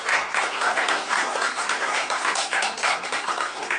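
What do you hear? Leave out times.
Audience applauding.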